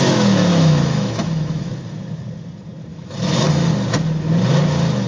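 Cammed Chevrolet LT1 V8 heard from inside the Camaro's cabin, revved twice with the pedal pushed to the floor: once at the start and again about three and a half seconds in, each time rising and then falling back. It is misfiring and slow to rev, with poor throttle response, which the owner guessed came from a dirty mass air flow sensor.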